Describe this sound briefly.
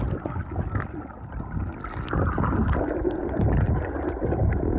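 Sounds aboard a small fishing boat at sea.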